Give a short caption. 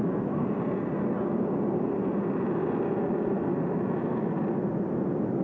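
AV-8B+ Harrier II's Rolls-Royce Pegasus vectored-thrust turbofan: a steady, loud jet noise as the jet flies slowly toward the listener.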